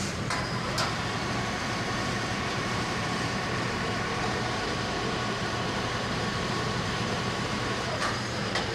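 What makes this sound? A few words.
bakery machinery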